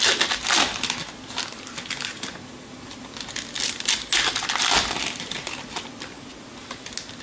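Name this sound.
card pack wrapper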